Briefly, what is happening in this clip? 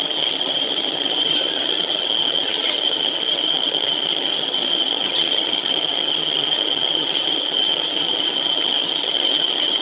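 Steady, high-pitched drone of insects, crickets or cicadas, over an even forest background hiss, with a few faint short chirps on top.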